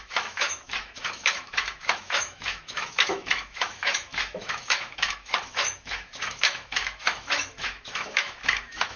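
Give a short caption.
Fly-shuttle handloom clacking in a fast, even rhythm: the shuttle is thrown across the silk warp by pulls on the picking cord and the sley beats up each pick, giving a steady train of sharp knocks.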